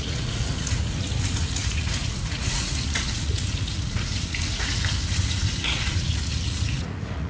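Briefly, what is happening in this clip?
Hot oil sizzling and crackling in a frying pan as pieces of field-rat meat fry, with a sharp pop now and then.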